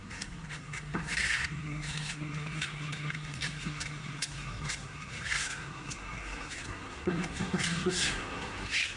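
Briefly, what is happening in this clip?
Sandpaper rubbed back and forth along the edges of a machined aluminium block to take off burrs: quick repeated scratchy strokes in runs, with short pauses between them.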